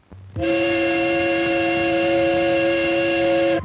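Steam whistle sounding one long blast of about three seconds, a chord of several tones that starts about half a second in and cuts off sharply.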